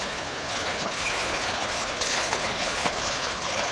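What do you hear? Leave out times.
Freight wagons rolling past on the track: steel wheels clicking over the rail joints above a steady rumble of running gear.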